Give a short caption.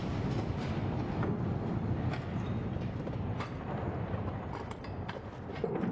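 Large tunnel bomb explosion heard from a distance: a long, steady rumble with many sharp cracks scattered through it.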